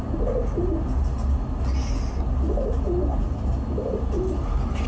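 Pigeons cooing: three low, two-part coo phrases about a second and a half apart, over a steady low rumble.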